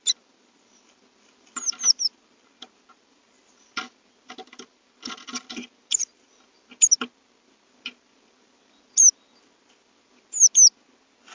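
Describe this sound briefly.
Blue tit inside a nest box giving short, high, falling call notes again and again, mixed with scratching and tapping from its feet and beak on the moss nest and the wooden box.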